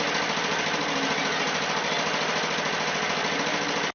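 Small engine of a portable motor pump running steadily under load while pumping out floodwater, loud and close, with a rapid, even firing beat. It cuts off suddenly at the very end.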